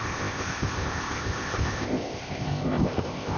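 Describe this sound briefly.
Outboard motor driving a small aluminium boat under way: a steady low engine hum under loud rushing wind and water noise.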